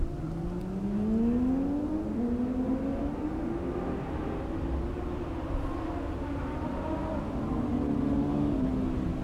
Jacksons Ln, Scarborough, UK - Gold Cup 2020 ...
Gold Cup 2020 ... Classic Superbikes ... Memorial Out ... dpa 4060s to Zoom H5 ...
11 September 2020